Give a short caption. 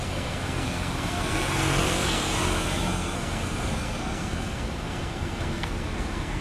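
Street traffic.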